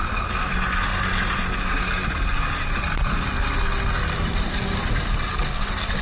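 Wind rumbling on a handheld camera's built-in microphone, with a steady hiss. One sharp click a little under three seconds in.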